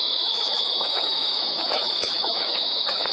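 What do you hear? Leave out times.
Steady, high-pitched chorus of night insects, like crickets, running without a break.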